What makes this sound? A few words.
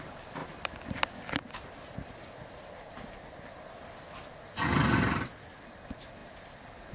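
horse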